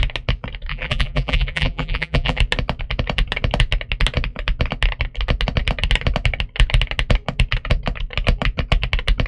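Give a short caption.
Royal Kludge R75 mechanical keyboard with RK Cream/Chartreuse linear switches and PBT Cherry-profile keycaps being typed on fast and continuously.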